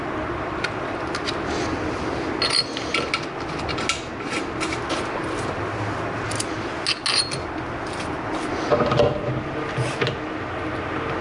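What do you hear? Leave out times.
Ratchet wrench clicking in short runs, mixed with scattered metal clinks, as the bolts of the oil pump cover on a Corvair flat-six engine block are run down and tightened.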